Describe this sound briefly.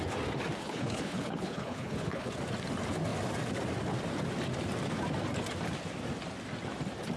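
Broken lake-ice slabs shifting and grinding against each other in the water: a dense, steady crackling and clinking.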